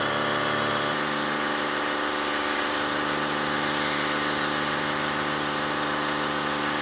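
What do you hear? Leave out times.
Pressure washer running, its motor and pump whining steadily under the hiss of the water jet striking wooden steps.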